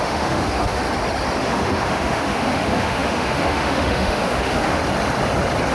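Muddy floodwater rushing steadily along a rain-swollen drainage ditch. The rushing drops away abruptly near the end.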